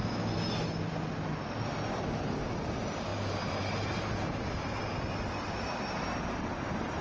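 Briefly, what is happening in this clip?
Road traffic on a busy city street: a steady rush of passing cars and trucks.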